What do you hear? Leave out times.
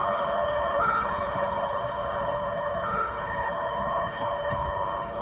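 Sirens of fire service emergency vehicles on an alarm run, several sirens overlapping.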